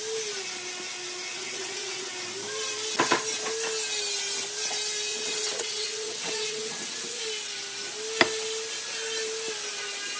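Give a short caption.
Scattered light clicks and taps of a steel square and pencil on pine boards.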